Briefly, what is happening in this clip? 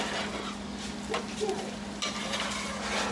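A spatula scraping and tapping in a nonstick skillet as scrambled eggs, sausage and cheese are stirred and chopped, with a few sharp taps against the pan and a light sizzle of frying. A steady hum runs underneath.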